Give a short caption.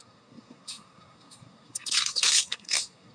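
Small metal watch parts and tools clicking and tapping against each other on the bench.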